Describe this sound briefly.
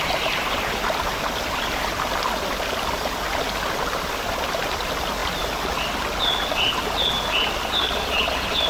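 Shallow stream running steadily over a rocky bed.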